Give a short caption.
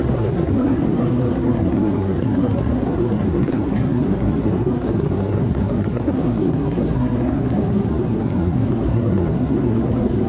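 Inside the cabin of a Boeing 737 airliner on its landing rollout: a loud, steady, deep roar of the jet engines and the wheels on the runway as the aircraft slows.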